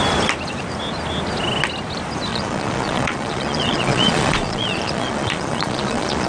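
Macaque hammering a shellfish on a rock with a hand-held stone: about six sharp knocks at uneven gaps of roughly a second.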